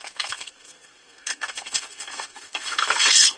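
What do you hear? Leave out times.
Wooden bed-frame slats and frame pieces being unpacked by hand: white foam wrapping rustles and is torn away, and the wooden parts knock, clack and scrape as they are lifted and set down.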